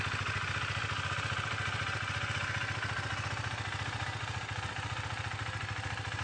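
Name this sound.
motorcycle engine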